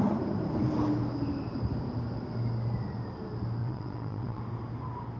Sound effects > Vehicles
Tram arriving at a public transport platform. Recorded on the platform with the default device microphone of a Samsung Galaxy S20+ TRAM: ForCity Smart Artic X34